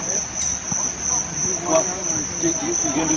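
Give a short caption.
Crickets trilling: one steady, unbroken high-pitched tone.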